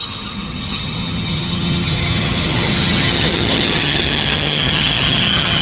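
Jet airplane passing overhead, its noise swelling over the first couple of seconds, with a thin high whine that slowly falls in pitch over a steady low hum.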